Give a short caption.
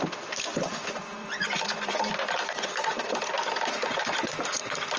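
Workshop handling sounds: a steel ball-bearing drawer slide clicking and rattling as it is handled and fitted into a plywood cabinet, a bar clamp being set against the drawer box, and short runs of a cordless drill/driver. The activity comes in bursts.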